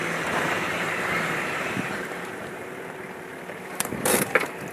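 Nissan Patrol GR Y61 driving slowly over a rough dirt track, heard from inside the cabin: a steady engine drone that eases off after about two seconds, then a few sharp knocks and rattles about four seconds in.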